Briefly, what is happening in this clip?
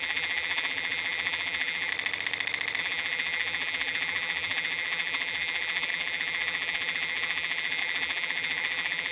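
Movie film projector running: a steady, fast mechanical rattle of film being pulled through the gate.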